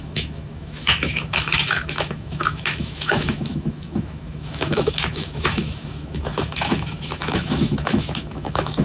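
Plastic snack wrapper crinkling and tearing as it is handled and opened by hand, a long string of faint, quick crackles.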